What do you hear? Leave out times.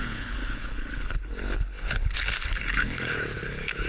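Motorcycle engine at full throttle.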